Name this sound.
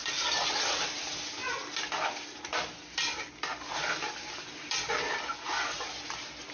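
stirring pot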